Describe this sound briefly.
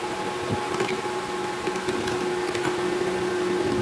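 A circuit board handled on a wooden table: a few sharp clicks and light knocks over a faint steady hum.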